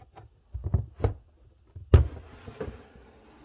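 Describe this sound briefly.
Plastic snake tub being slid along a rack: a run of knocks and clicks with short scraping.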